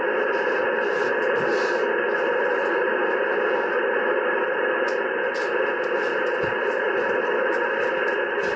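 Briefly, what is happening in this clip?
Yaesu FT-710 transceiver's speaker giving a steady hiss of interference noise on upper sideband in the 10-metre band.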